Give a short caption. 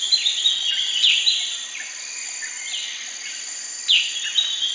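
Black-headed bulbul calls from several recordings joined together.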